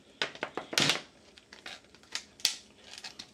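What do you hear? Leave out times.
Scissors cutting through the thin plastic of a 2-liter soda bottle: a string of irregular, sharp snips with short gaps between them.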